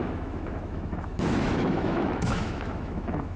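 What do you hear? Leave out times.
Aerial fireworks bursting overhead.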